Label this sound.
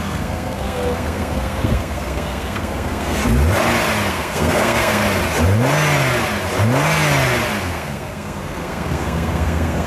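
car engine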